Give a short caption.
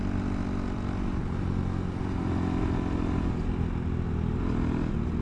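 Honda Monkey's small single-cylinder motorcycle engine under way.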